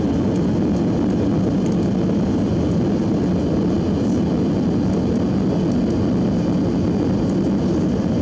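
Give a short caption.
Steady cabin drone of an Airbus A330-300 airliner in flight: engine and airflow noise heard from inside the cabin, with a few faint ticks.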